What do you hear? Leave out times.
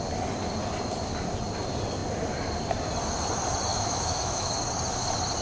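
Insects trilling steadily outdoors, a chorus at two high pitches.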